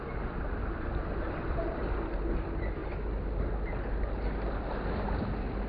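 A steady low engine rumble with a constant background wash of noise and no distinct events.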